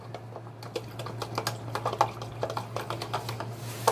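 A utensil clicking and scraping against a plastic food container while a flour mixture for gravy is stirred, a quick irregular run of light clicks. Just after four seconds there is a louder clatter as the plastic lid is handled.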